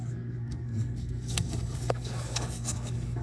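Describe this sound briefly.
Light clicks and scrapes of a replacement brush block being handled and fitted into the alternator end housing of an Onan generator.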